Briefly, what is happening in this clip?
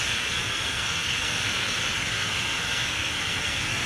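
Honda XR250 Tornado's single-cylinder four-stroke engine running as the motorcycle rides along firm beach sand.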